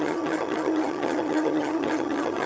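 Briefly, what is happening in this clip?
Janome electric sewing machine running steadily at reduced speed, its needle stitching rapidly and evenly through fabric.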